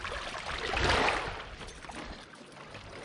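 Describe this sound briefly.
Lake water sloshing and lapping against shore rocks as a stringer holding two trout is drawn out of the water.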